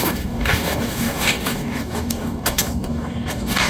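Paper pages of a printed booklet rustling and crinkling as they are handled and turned, in several short bursts.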